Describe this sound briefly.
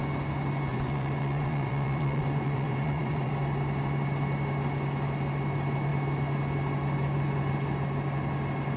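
Diesel engine of a flatbed delivery truck running steadily.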